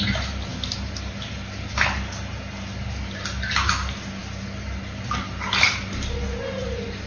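Hand-poured water splashing and dripping onto a baby monkey's head during a bath, in a few separate splashes roughly two seconds apart, over a steady low hum.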